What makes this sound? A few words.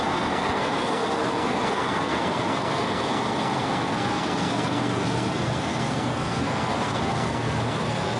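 vehicle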